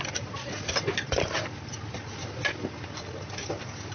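A few faint clicks and knocks of plastic PC case fans and their cable connectors being handled and set down on a desk mat, the loudest knock about one and a half seconds in and a sharper click near three seconds in.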